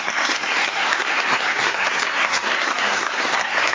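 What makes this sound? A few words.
applause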